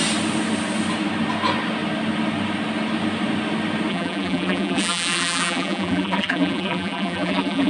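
Steady background hum with noise, with two brief rustling swells and a single sharp click about six seconds in.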